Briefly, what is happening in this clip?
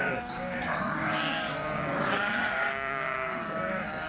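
A herd of goats bleating, many overlapping calls.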